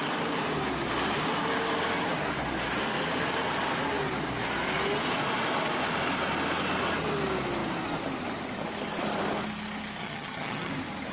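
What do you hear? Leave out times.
Kubota M6060 tractor's four-cylinder diesel engine running as the tractor is driven about.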